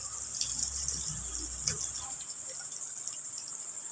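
Boiled chana dal being tipped from a pan into a pot of curry: faint, wet sliding and plopping, with a light knock about two seconds in.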